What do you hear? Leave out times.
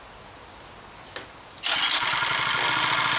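Small 2.6 HP four-stroke petrol engine on a Clarke Tiger 1700 pressure washer being started: a couple of short pulls.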